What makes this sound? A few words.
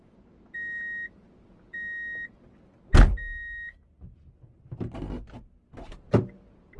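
reverse beeper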